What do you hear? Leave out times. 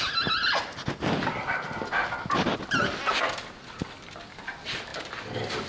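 Short animal calls, with scratchy clicking of claws on a concrete floor.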